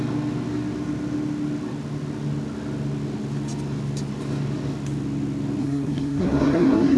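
A steady low machine hum runs throughout. Near the end a page in plastic sheet protectors is turned in a ring binder, with a louder rustle.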